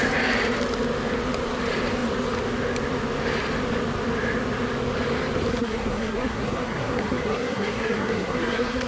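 Honeybees from a freshly installed package colony buzzing steadily around the hive entrance. A couple of faint clicks, about a third of the way in and near the end, as the plastic entrance reducer sliders are adjusted.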